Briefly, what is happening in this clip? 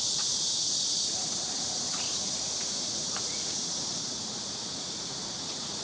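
A steady, high-pitched insect chorus droning without a break, with a few faint ticks and chirps over it.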